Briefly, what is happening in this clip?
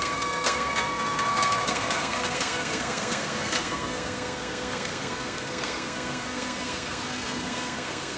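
Automatic horizontal hydraulic baler running, its hydraulic pump motor giving a steady hum with held tones.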